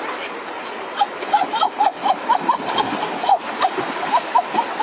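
Shallow river water splashing as a woman grapples with a large fish and lunges after it: a rapid, irregular run of plops and slaps starting about a second in, over a steady wash of flowing water.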